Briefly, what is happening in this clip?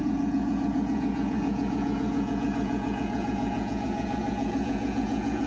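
A cammed 5.3-litre Chevy V8 with ported heads and long-tube headers idling loudly and steadily just after a cold start. The exhaust comes out of side-exit dual tips ahead of the rear wheel.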